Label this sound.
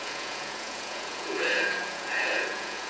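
voice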